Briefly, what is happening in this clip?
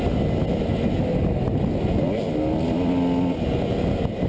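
Dirt bike engine under way on a trail, heard from the rider's own bike. Its pitch climbs and drops back again and again as the throttle is opened and closed.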